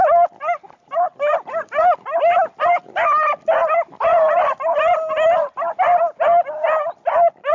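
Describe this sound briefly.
A pack of beagles baying in rapid, repeated barks as they trail a rabbit's scent.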